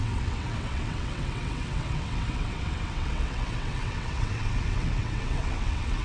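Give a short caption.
Vacuum cleaner running as its nozzle sucks up dirt from a car's floor carpet.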